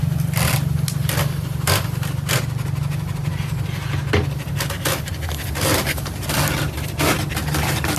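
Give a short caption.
Mother dog panting in quick, uneven breaths, over a steady low hum.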